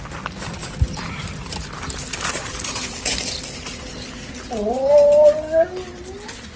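Dogs' paws scuffing and crunching on loose gravel, with rustling and small clicks. About four and a half seconds in comes a drawn-out vocal sound lasting just over a second that dips and then rises in pitch.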